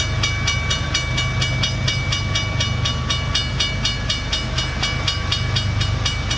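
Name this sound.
locomotive horn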